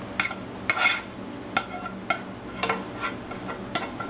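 Plastic spoon scraping and knocking sautéed onions and peppers out of a Copper Chef pan into a ceramic bowl: a string of short, irregular scrapes and taps.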